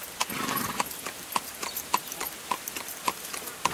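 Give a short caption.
A carriage horse's hooves clip-clopping on an asphalt road in a quick, even rhythm as it pulls the carriage. A few short, louder noises break in at intervals.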